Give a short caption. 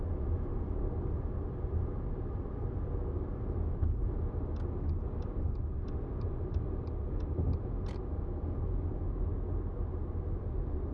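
Steady low rumble of road and wind noise from a 2021 Subaru Forester driving at highway speed.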